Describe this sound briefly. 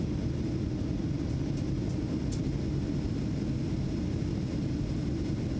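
Steady cabin noise inside a Boeing 737-800 on approach: a low, even rumble of airflow and the CFM56-7B jet engines.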